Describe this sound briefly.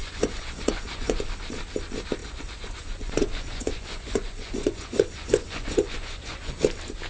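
A wire head massager and fingertips rubbing and scratching through a mannequin's wig hair close to the microphone: many small crackles.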